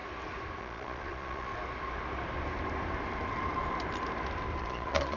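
Boeing 747-400ERF freighter's jet engines rumbling with a steady whine as it rolls out just after touchdown, growing gradually louder. A few sharp clicks near the end.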